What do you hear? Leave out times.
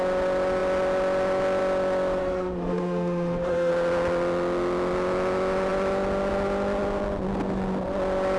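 Honda CBR650R inline-four engine running through an SC Project SC1-R exhaust under way, its pitch climbing steadily under throttle.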